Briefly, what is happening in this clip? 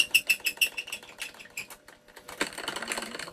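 Rapid metallic clicking and clinking of a spare-tire carrier winch being cranked down with a tire-tool rod through the rear bumper, lowering the spare tire under the truck.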